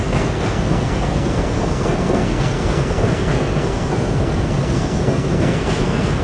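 Elevated subway train passing on the tracks overhead: a loud, steady, deep noise of the train running along the el.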